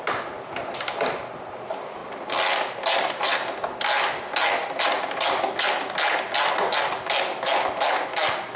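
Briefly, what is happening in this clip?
Hand ratchet wrench driving in a fender bolt: a few scattered clicks.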